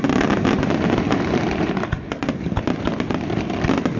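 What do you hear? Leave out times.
Fireworks display: a dense, unbroken barrage of bangs and crackles.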